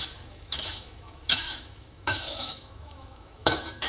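A metal spatula scraping and stirring a thick stir-fry of young jackfruit and anchovies around a granite-coated pan, about six separate strokes, over a light sizzle from the pan.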